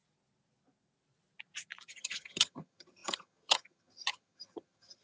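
Someone chewing crunchy food close to an open microphone: about one and a half seconds in, a quick, irregular run of short crunches begins.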